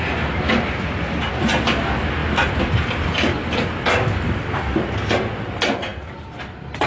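Sharp, irregular knocks on sheet metal, roughly one or two a second, as a green metal gutter is hammered into shape on a workbench, over a steady low hum.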